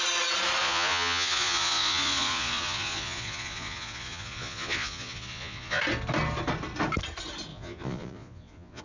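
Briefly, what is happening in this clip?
Angle grinder with a cut-off disc spinning up and trimming a sheet-steel floor-pan patch panel, a steady motor whine under loud hissing cutting noise.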